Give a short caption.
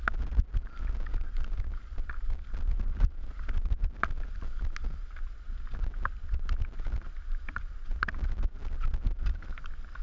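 Mountain bike descending rough wet singletrack at speed: wind rushing over the camera microphone as a constant low rumble, with frequent sharp clicks and knocks as the bike rattles over rocks and bumps.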